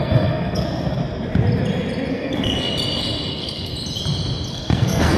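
Basketball bouncing on a wooden sports-hall court and players' feet on the floor during play.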